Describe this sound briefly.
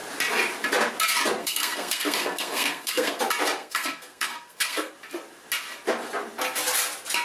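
Metal spatula scraping and knocking against a brass kadai as thick, crumbly khoya is stirred and scraped out of it. Irregular clanks and scrapes keep coming throughout.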